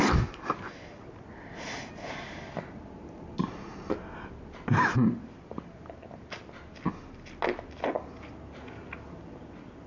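Two loud, sudden cough-like bursts close to the microphone, about five seconds apart, the first the louder. Softer breathy sounds and a few small clicks come in between and after them.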